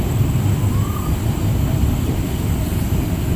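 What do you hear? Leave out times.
Steady low background rumble with a faint high steady hiss above it, unchanging throughout.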